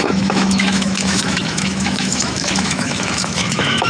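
Close-up eating sounds: people chewing and smacking their lips, making many short irregular clicks over a steady low hum.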